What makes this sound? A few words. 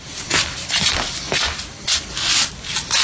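scuffing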